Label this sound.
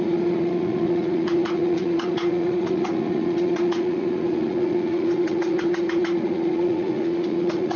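hammer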